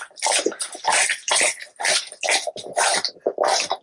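Yellow Labrador retriever eating raw beef and chicken pieces off a tabletop: wet, irregular chewing and lip-smacking, a few sounds a second.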